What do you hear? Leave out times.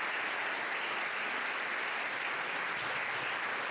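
Audience applauding, a long, steady round of clapping after a performance of a choir and orchestra.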